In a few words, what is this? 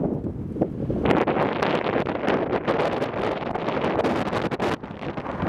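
wind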